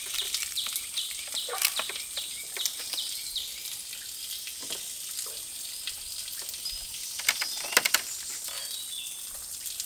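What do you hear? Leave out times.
Food frying in a pan: a steady sizzle with scattered crackles and clicks throughout.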